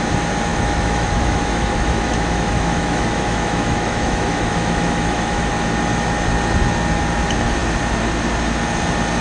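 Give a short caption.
Outdoor air-conditioning condensing unit running: a steady drone of its condenser fan and newly fitted compressor.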